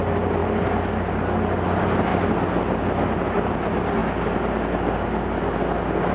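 Steady rushing of churning boat-wake water, with wind on the microphone and a low engine drone under it that weakens about two seconds in.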